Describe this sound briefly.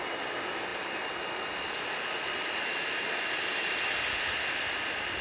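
BAe 146-family regional jet taxiing on its four small turbofan engines at low power.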